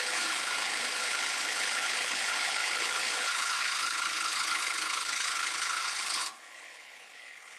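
A DeWalt reciprocating saw cuts through an aluminum bicycle frame tube, a loud, steady buzz of the blade in the metal. It stops suddenly about six and a half seconds in, and a much fainter sound trails off after it.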